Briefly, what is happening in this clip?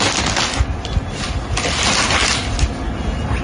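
Linen saree fabric rustling as it is unfolded and spread out by hand, in several brief bursts.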